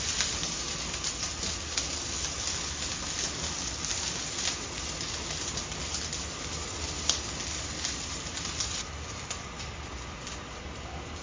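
Fried rice sizzling in a pan, with scattered small crackles and clicks of a spatula. A sharp knock near the end.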